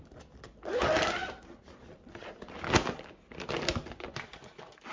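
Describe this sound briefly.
Thin plastic IKEA PÄRKLA storage bag crinkling and rustling as it is handled and unfolded, in irregular bursts with short pauses.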